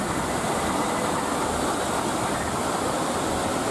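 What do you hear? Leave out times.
Waterfall: a steady rush of water falling over rocks.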